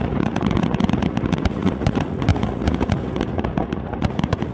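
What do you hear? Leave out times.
Aerial fireworks shells bursting.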